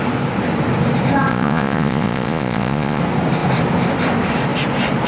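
A pen scratching on paper in short strokes as lines are drawn, the strokes coming more often in the second half, over a steady low room hum.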